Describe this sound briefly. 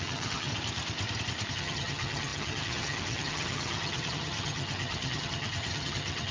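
Honda Tiger Revo motorcycle engine idling steadily through its stock exhaust, an even, unchanging run of rapid exhaust pulses.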